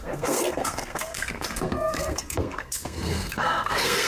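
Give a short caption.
Close-miked eating of braised fish: chewing, sucking and lip smacks, with chopsticks clinking against a metal bowl and plate, a few clinks ringing briefly.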